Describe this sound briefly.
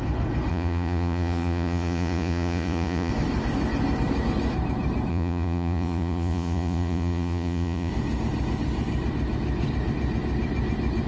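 GE U20C (GEU-20) diesel-electric locomotive running.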